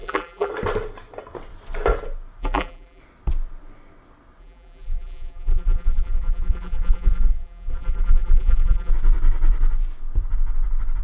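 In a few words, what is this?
crayon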